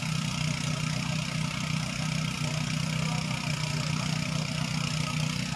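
A small engine running steadily at constant speed, a continuous low drone with no change in pitch or level.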